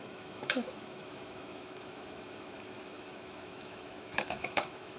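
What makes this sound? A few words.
sewing machine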